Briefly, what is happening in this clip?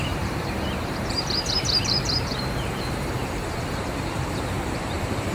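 Warblers singing.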